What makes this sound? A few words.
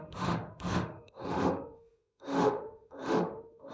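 hand file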